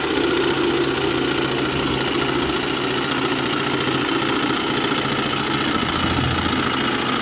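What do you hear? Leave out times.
3D-printed single double-acting oscillating-cylinder air motor running on air from a balloon: a rapid, even chugging with a constant hiss of escaping air, which the maker calls very leaky.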